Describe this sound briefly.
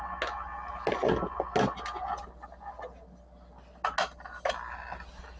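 Scattered clicks and knocks of a screwdriver and hands working the screw and metal cover of a refrigerator compressor's starter relay.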